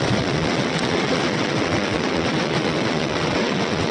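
Water cascading over a concrete ledge and churning into white foam below: a steady, unbroken rush.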